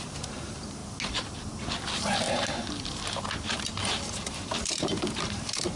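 Scattered light metallic clicks and taps of a ratchet and socket being handled at an engine's timing-belt tensioner bolt. The sharpest click is at the very start, with a few more about one, three and a half, four and a half and five and a half seconds in.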